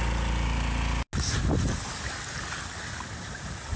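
Small Yamaha 4 hp outboard motor running steadily, cut off abruptly about a second in. Then wind buffets the microphone in uneven gusts.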